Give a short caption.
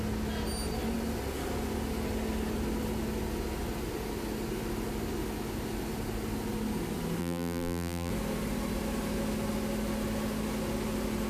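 A heavy engine running steadily under load.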